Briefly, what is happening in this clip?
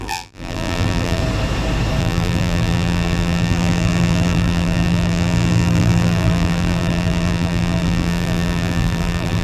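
Engine rumble and road-traffic noise around an Ashok Leyland bus.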